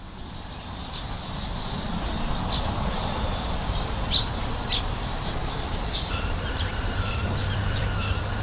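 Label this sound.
tableware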